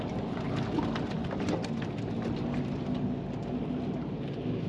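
Sea water lapping and splashing against the hull of a small drifting boat: a steady hiss full of small crackling clicks.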